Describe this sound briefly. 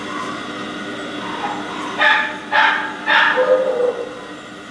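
Dogs barking intermittently, in short single barks and quick clusters of several, over a faint steady hum.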